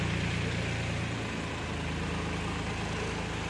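Solis 2516 compact tractor's diesel engine running at idle, its note dropping and changing for a couple of seconds from about half a second in as the tractor moves off, then steadying again.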